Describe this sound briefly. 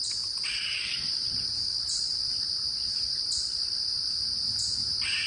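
Steady high-pitched chorus of crickets and other insects.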